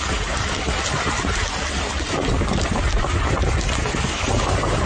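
Wind buffeting the phone's microphone, a loud low rumble over a steady hiss of wind and rain, with scattered small knocks.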